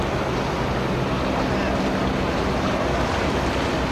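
Steady wind rumble on the microphone over a low, steady engine hum from boats on the water, with faint distant voices.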